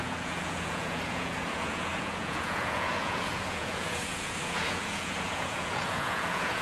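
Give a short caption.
Tracked excavator with a demolition grab pulling down a brick building: its diesel engine runs steadily under irregular cracking and crunching of breaking brick, timber and roof.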